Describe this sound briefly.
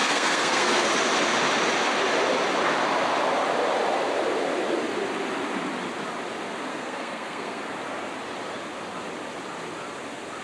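Twin-engine wide-body jet airliner landing, just past low overhead.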